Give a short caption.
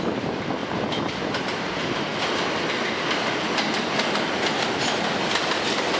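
New York City Subway R142A train passing at speed on elevated track: a steady rumble with the rapid clatter of wheels over rail joints.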